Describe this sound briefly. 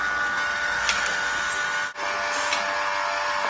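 Wooden kinetic sculpture's chain-and-sprocket drive and turning wooden wheels running with a steady whirring hum, with a couple of faint clicks.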